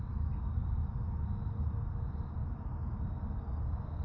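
Steady low outdoor rumble, with faint steady high-pitched tones above it.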